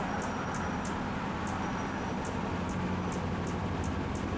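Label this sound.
hummingbird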